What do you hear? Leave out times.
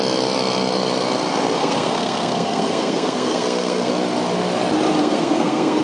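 Small engines of derny pacing motorbikes running as a pack of dernys with cyclists behind them rides past, with voices in the background.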